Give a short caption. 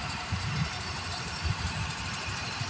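Eicher tipper truck's diesel engine running steadily while the hydraulic hoist raises the dump body and the load of fly ash slides out of the rear.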